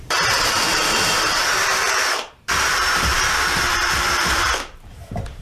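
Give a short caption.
Small wooden pieces knocked and set down on a wooden tabletop with scattered clicks.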